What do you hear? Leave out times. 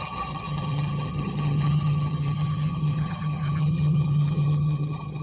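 The small motor and gears of a solar toy windmill, whirring as the blades spin. It is a steady hum that swells and dips a few times.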